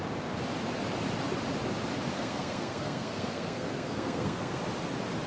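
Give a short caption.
Steady rush of sea swell and wind on the microphone.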